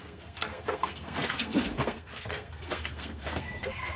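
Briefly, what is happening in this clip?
Rustling and clattering of rubbish being stuffed by hand into a woven plastic sack.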